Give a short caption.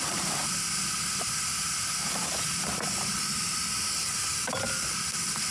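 MSR WindBurner canister stove's gas burner hissing steadily as it heats water for coffee. Scattered sharp clicks, taps and rustles come from coffee gear, a paper filter and a plastic dripper, being handled on the table.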